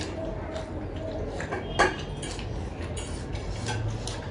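Light clicks and clinks of cutlery against dishes while eating, with two sharper clinks: one at the start and one about two seconds in.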